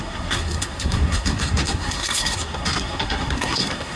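A ring of keys jangling and a key clicking and scraping in a door lock as it is worked and turned, with a sharp click a little before three seconds in, over a low rumble.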